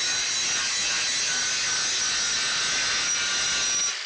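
Handheld angle grinder grinding the mill scale off the edge of a steel plate: a loud steady grinding hiss with a high whine. The wheel comes off the metal briefly about four seconds in, then bites again.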